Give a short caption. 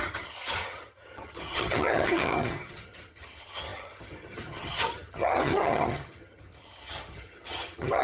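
Shin kicks and punches thudding into a heavy bag.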